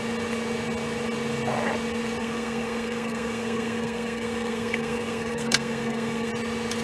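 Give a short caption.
A steady electrical hum with a fainter high whine above it. Over it come a few light metal clicks of tie wire and pliers as the wire is twisted tight around exhaust heat wrap.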